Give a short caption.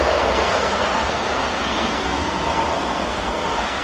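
Boeing 737-8 MAX jet engines during landing and rollout.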